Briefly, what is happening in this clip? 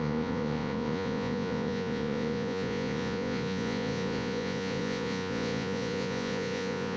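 Claas Jaguar 870 forage harvester running steadily while chopping maize, a constant machine drone with a humming tone, with tractor engines alongside.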